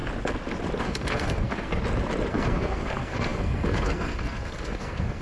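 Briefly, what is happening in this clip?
Norco Sight VLT e-mountain bike riding over a rough dirt trail: tyres crunching on loose ground, with many irregular clicks and knocks from the bike rattling over bumps, over a steady low rumble.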